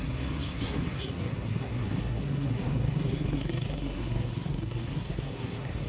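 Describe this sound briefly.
Road traffic driving through shallow floodwater: a truck and motorbikes running with a steady engine hum, tyres splashing through the water.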